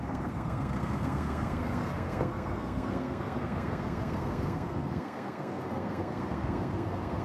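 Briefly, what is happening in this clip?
Komatsu crawler bulldozer's diesel engine running under load as it pushes dirt, its revs rising and falling, with a few short sharp knocks.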